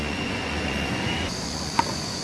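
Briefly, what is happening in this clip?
Tennis balls struck by rackets and bouncing on a hard court during a baseline rally.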